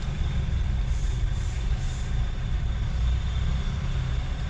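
Steady low vehicle running and road noise heard from inside a delivery vehicle's cab, with three brief soft hisses about a second in.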